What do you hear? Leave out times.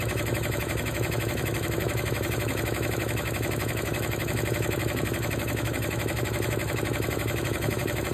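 Embroidery machine running, its needle stitching at high speed with a fast, even mechanical clatter that holds steady throughout.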